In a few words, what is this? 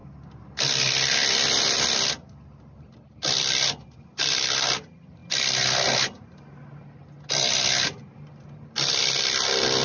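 impact wrench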